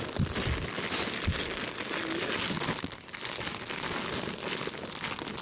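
Clear plastic poly bags around folded flannel shirts crinkling as they are handled and lifted, in irregular crackles.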